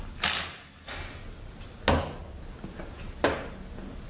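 Three sharp metal clicks about a second and a half apart, from hand tools working a stubborn bolt out of a Nissan RE4R01A automatic transmission's oil pump.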